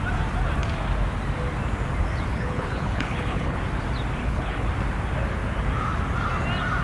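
Outdoor ambience: birds calling over a steady low background rumble, with a run of short calls near the end.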